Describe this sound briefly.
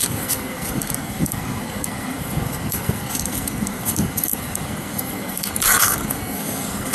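Thin printed wrapper being peeled and torn off a plastic toy surprise egg by hand: crinkling and tearing in several short sharp bursts, with quieter rustling between.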